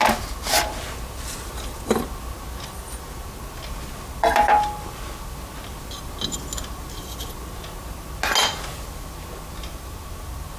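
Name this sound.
knocks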